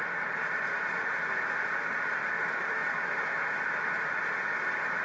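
Steady receiver hiss on a 6-metre (50 MHz) amateur radio transceiver in upper-sideband mode, cut off above about 2.5 kHz by the narrow SSB filter. No signal stands out of the noise while the operator listens for a weak station's reply.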